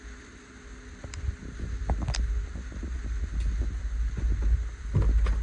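Low rumble of a hand-held phone being carried along on foot, with a few sharp clicks. Near the end comes a quick run of clicks and knocks as a doorknob is turned and the door latch releases.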